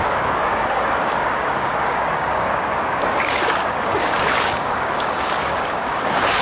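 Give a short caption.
Steady outdoor hiss.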